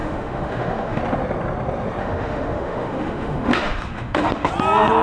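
Skateboard wheels rolling on concrete, then several sharp board clacks about three and four seconds in. Voices shout near the end.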